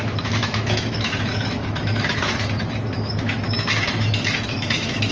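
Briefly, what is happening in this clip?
Plastic marble run in motion: marbles rolling, clicking and clattering through plastic tubes, spirals and track pieces in a quick, uneven stream of small clicks, over the steady low hum of the chain lift's motor.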